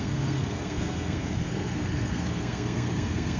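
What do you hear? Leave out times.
Diesel engine of a Ferrari reach stacker running while it holds a heavy load on its boom.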